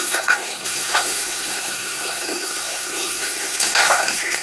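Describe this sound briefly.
Onions and curry leaves frying in hot oil in a pot, a steady sizzle, with a metal spoon now and then scraping and knocking against the pot.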